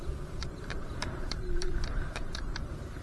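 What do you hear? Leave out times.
Steady low wind and road rumble from a ride on a bicycle.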